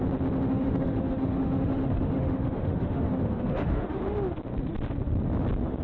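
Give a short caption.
Loud, steady rushing of wind over the onboard microphone of an FPV plane in flight, with a faint steady hum from its electric motor. The plane is flying itself home in failsafe after losing its radio link.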